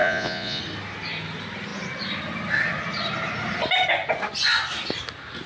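A rooster's crow trailing off at the start, then a few faint short chicken calls around three and a half to four and a half seconds in, and another rooster crow beginning right at the end.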